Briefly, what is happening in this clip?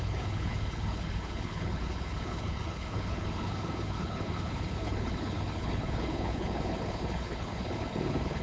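Tour helicopter heard from inside the cabin as it comes in to land: a steady, loud rotor and turbine drone with a thin steady whine running through it.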